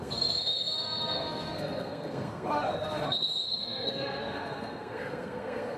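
Referee's whistle blown in two long, steady blasts, about three seconds apart, echoing in a large indoor sports hall.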